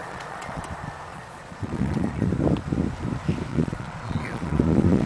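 Wind buffeting the camera microphone in irregular low rumbling gusts. It starts about one and a half seconds in and grows louder near the end.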